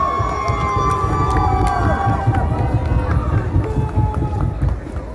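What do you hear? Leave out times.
Footsteps on snow and a low, uneven rumble of wind on the microphone.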